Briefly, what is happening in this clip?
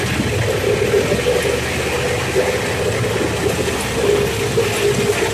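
Two-wheel hand tractor's single-cylinder diesel engine running steadily as it is driven along, with a steady whine ("nging") riding over the engine noise.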